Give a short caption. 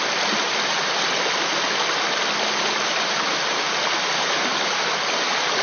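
River water running over a shallow stony riffle: a steady, even rushing.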